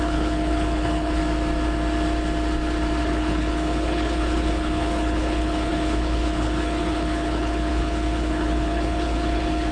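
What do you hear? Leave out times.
Caterpillar C7 diesel engine of a bucket truck running steadily, powering the hydraulics while the aerial boom moves. It makes an even drone with a constant hum over it and no changes in speed.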